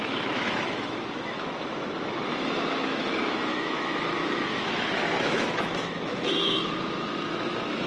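Motorcycle riding on a dirt road: steady wind rush on the helmet-mounted microphone over the engine's hum and tyre noise. A brief beep sounds about six and a half seconds in.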